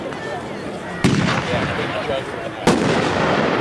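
Brothers Juggernaut 500-gram firework cake firing: two sharp, loud bangs about a second and a half apart, a little over a second in and near three seconds.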